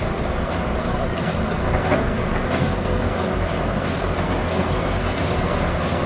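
Komatsu crawler excavator's diesel engine running steadily under load while the arm and bucket dig at a pile of earth and roots, with a few faint knocks.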